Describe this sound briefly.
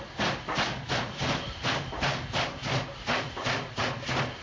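Union Pacific Challenger, a 4-6-6-4 articulated steam locomotive, working hard with a train: its exhaust chuffs in a fast, even beat over a steady steam hiss.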